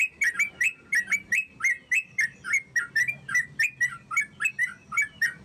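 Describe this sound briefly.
Yellow-vented bulbul (trucukan) singing a long rolling 'ropel' run.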